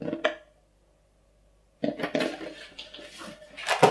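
Handling noise of microphone-kit parts being lifted out of a foam-lined cardboard box, starting about two seconds in: rustling and light clattering of plastic and metal pieces, with a sharper knock just before the end.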